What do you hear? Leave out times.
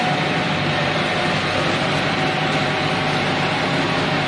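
Asphalt paver's diesel engine running steadily under load as the machine lays hot-mix asphalt.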